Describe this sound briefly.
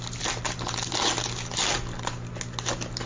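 Foil trading-card pack wrappers crinkling and tearing open as they are unwrapped, with cards handled between packs: irregular crackles throughout, over a steady low hum.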